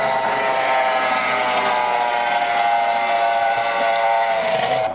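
High-revving outboard engine of a race boat running flat out on a high-speed pass: a loud, steady, whistle-like whine whose pitch slides slowly down. It cuts off abruptly about four and a half seconds in, leaving a quieter, lower engine note.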